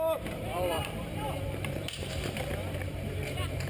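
Outdoor street hockey game: a steady low rumble under a few brief voices, with one sharp knock about two seconds in.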